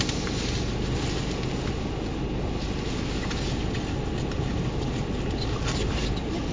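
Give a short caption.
Steady low hum and road noise inside a car's cabin while driving, with a few faint clicks.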